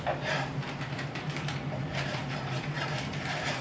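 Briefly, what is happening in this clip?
A utensil scraping and tapping irregularly against a pan as flour is stirred in, over a steady low hum.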